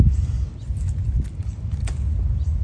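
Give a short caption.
Hands rustling among pea plants and pulling a small oak seedling out of pebbly garden soil, with a few sharp clicks, over a steady low rumble on the microphone.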